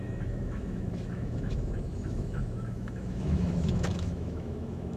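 Car interior road and engine noise while driving on a snow-covered road. About three and a half seconds in there is a louder rushing swell as an oncoming truck passes and throws snow at the car, with a sharp click in the middle of it.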